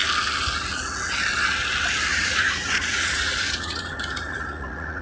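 Water hose spraying hard onto the concrete-crusted steel hopper and chute of a cement mixer truck, a steady hiss of water on metal that thins about four seconds in, over a steady low hum.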